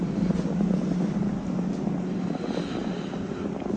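Steady low hum inside a Schindler 3300 machine-room-less traction elevator cab, holding one even tone.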